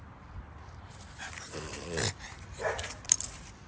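French bulldog vocalizing in short bursts, with one whining call falling in pitch about two seconds in.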